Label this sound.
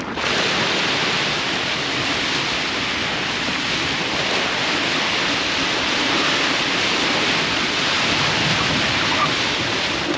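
water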